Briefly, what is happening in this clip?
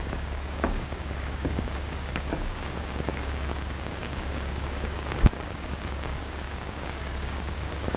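Steady hiss and crackle of an old film soundtrack over a low hum.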